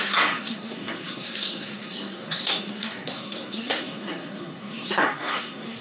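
Kitchen clatter of utensils and dishes: a handful of separate clinks and knocks as things are handled and set down against bowls and the counter, the loudest about four and a half seconds in.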